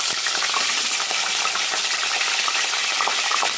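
Raw chicken pieces frying in hot oil in an aluminium pressure cooker as more pieces are added by hand: a steady, loud sizzling hiss with frequent small pops and crackles.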